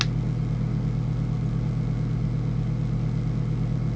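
Steady low electrical hum from the bench setup, with one short click about a quarter of a second in as a front-panel button on the CB radio is pressed.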